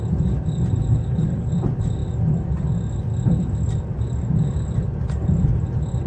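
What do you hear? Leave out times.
Passenger train running along the track, heard from inside the carriage: a steady low rumble of the wheels.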